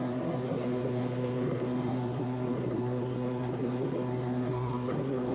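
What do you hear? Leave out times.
Steady cabin drone of a Piper Malibu Mirage in cruise: its propeller and turbocharged six-cylinder piston engine making a constant low hum.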